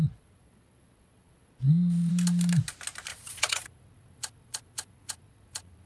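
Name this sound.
phone, keyboard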